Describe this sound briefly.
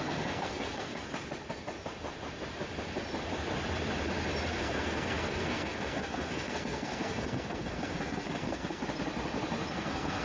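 Freight cars of a fast-moving mixed freight train rolling past, open hoppers and tank cars.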